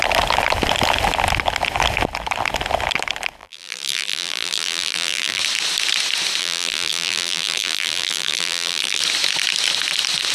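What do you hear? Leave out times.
Heavy downpour.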